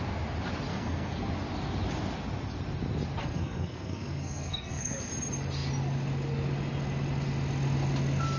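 Hybrid-electric city bus pulling in and stopping at the kerb, its drive settling into a steady low hum about five seconds in. Near the end there is a short hiss of air with a brief tone.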